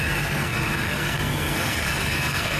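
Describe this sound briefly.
Hand-held power grinder grinding a Shinkansen rail at a distance, running steadily with a high whine that slowly dips and rises in pitch over a low steady hum.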